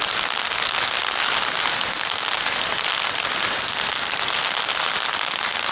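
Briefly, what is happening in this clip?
Steady rain falling on wet pavement.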